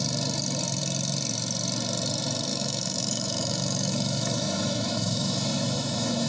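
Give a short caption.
Steady background din of a busy exhibition hall, an even wash of noise with no single sound standing out.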